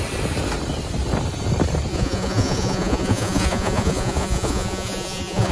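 Wet/dry shop vacuum running steadily, its hose nozzle sucking up debris and overflowed water from an AC evaporator coil's condensate pan.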